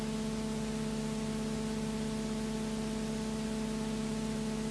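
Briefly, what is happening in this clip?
Steady hum made of several constant tones over an even hiss, unchanging throughout: background noise on a silent cine-film soundtrack, with no sound of the aircraft in it.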